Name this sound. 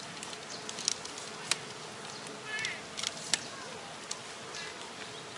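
monkey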